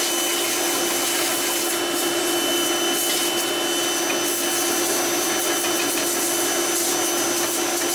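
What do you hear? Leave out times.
Powerful shop vacuum running steadily with a constant hum, sucking soot out of an oil furnace heat exchanger through a clean-out.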